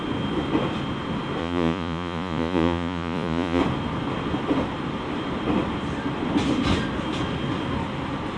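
Running sound heard inside the lead car of a JR East 701 series electric train (KuMoHa 701-30): a steady rumble of wheels on rail and the motor car's running gear, swelling about once a second, with two sharp clicks about seven seconds in.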